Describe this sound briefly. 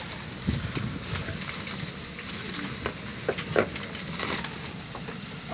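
Background noise inside a train carriage standing at a station platform: a steady hiss with scattered clicks and knocks.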